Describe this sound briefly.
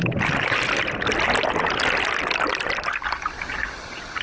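A sudden splash into a pool.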